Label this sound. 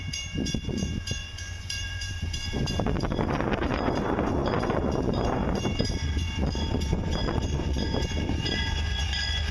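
freight train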